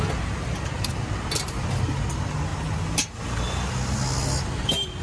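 Roadside street traffic: a vehicle engine running nearby over steady street noise, with a few sharp clicks and knocks, the loudest about two and a half seconds in.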